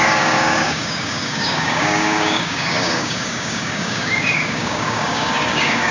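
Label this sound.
jet drive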